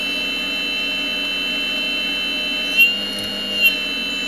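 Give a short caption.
Electric motors and gearboxes of a radio-controlled Hitachi 870 excavator model whining steadily as it tracks off a trailer.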